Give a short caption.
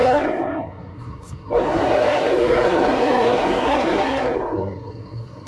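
Diesel locomotive air horn sounding a steady multi-note chord in two long blasts.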